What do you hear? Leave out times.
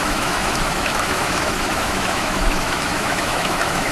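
Water flowing and trickling steadily over a concrete lip in a flood-canal culvert.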